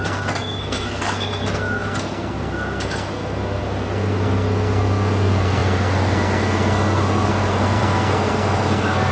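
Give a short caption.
Komatsu PC1250 excavator's diesel engine running with a steady low drone.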